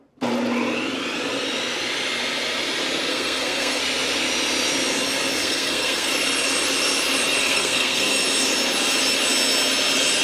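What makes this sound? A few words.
table saw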